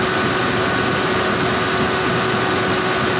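Steady background hiss with a faint steady hum, unchanging throughout; no distinct event is heard.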